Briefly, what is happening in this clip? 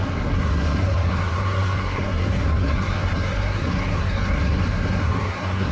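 Compact tractor's engine running steadily at low speed while the tractor is driven and backed into place.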